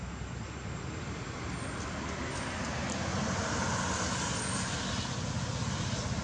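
Road traffic noise from a passing vehicle, a steady rush that swells a little about halfway through.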